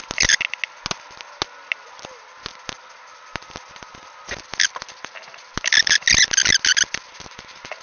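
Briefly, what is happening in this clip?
Plastic power-bank case being pried open with a metal pry tool.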